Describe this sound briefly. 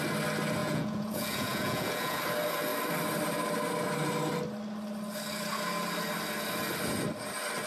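Power tools working wood, heard in a run of short clips: a steady motor hum under the noise of cutting or sanding, which changes at each cut.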